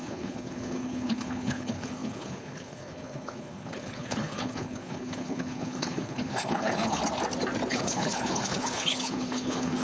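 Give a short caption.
Diesel engine of a Hidromek HMK 140 tracked excavator running steadily.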